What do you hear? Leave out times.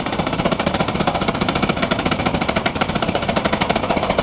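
Pneumatic jackhammer hammering continuously.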